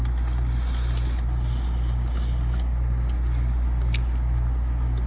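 T30 Torx screwdriver tightening a CPU heatsink screw: two sharp metallic clicks in the first half-second, then a few faint ticks, over a steady low hum.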